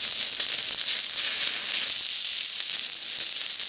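A wood fire burning with a steady hissing sizzle and fine crackles, typical of damp wood and tinder burning.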